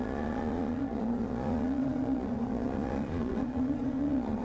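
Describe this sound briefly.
Renault Clio FA7 rally car heard on board at full attack: the engine revs hard and climbs through the gears, dropping in pitch at each shift.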